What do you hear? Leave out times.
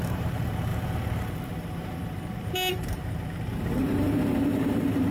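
Diesel engines running steadily.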